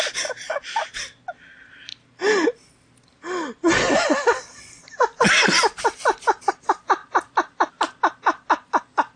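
A person laughing hard: a few breathy gasps and sounds, then a long run of rapid, evenly spaced laughs at about five a second through the last four seconds.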